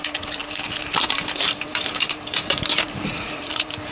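Hands handling a clear plastic cover, a 2.5-inch SSD and a metal drive bracket: irregular sharp clicks and taps with plastic crinkling, loudest a little over a second in.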